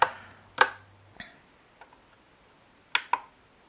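Short sharp clicks from fingertip taps on the touchscreen of a Flysky FS-ST16 radio transmitter: two single taps in the first second, a fainter one, then a quick double tap about three seconds in.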